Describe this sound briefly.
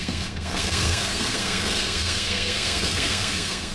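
Paint roller rolling paint onto drywall.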